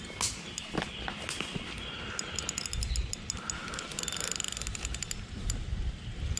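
Shimano Sahara spinning reel clicking as its handle is cranked, reeling line in against a heavy hooked turtle. Scattered sharp clicks, with a rapid, even run of clicks in the middle, over a low rumble.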